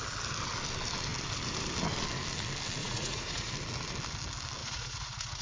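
Food sizzling in a frying pan over a portable gas camping stove, a steady hiss of frying and the burner.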